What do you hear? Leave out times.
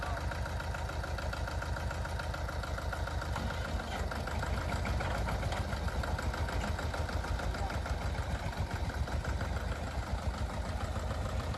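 Small diesel tractor engines running steadily under load as a Mahindra Jivo 305 tows a Mahindra Yuvraj 215 up a bank.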